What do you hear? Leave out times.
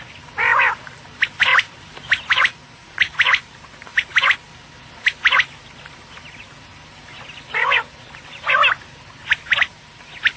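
Quail calling repeatedly.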